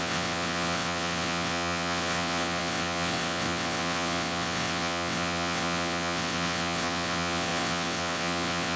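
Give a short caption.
Mountain waterfall plunging into a rock pool: a steady, unbroken rush of falling water.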